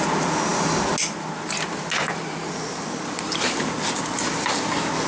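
Steel cuticle nippers snipping a spotted puffer's overgrown beak teeth: a few sharp clicks, the loudest about a second and one and a half seconds in, then fainter clicks, over a steady low hum.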